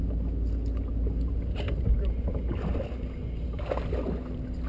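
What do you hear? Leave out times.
Fishing boat on the water.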